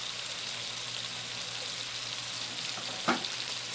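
Chicken, ginger, garlic and onion sizzling in hot oil in a wok as they are sautéed, a steady frying hiss. A single short knock about three seconds in.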